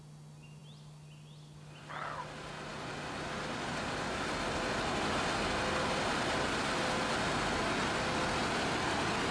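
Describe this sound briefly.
Loud, steady rushing roar of gas flares burning at a drilling site.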